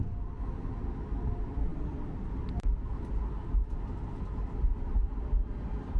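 Steady low rumble inside the cabin of a Boeing 737 MAX 8 as it taxis: the CFM LEAP-1B engines at taxi power and the wheels rolling over the taxiway. A brief click about two and a half seconds in.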